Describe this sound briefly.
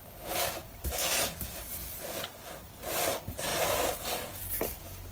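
A bookbinder's brass roll pressed and run along goatskin leather in blind tooling.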